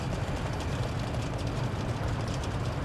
Strandweg, Den Haag, Nizozemsko - Wind blowing through the Hague Beach Stadium
Zuid-Holland, Nederland